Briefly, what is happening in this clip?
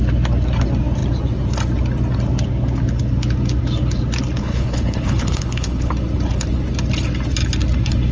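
Light metallic clinks and clicks of fishing tackle being handled while a small fish is unhooked.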